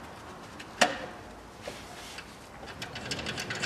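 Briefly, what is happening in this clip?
Handling noise of an alternator drive belt being worked onto the engine's pulleys.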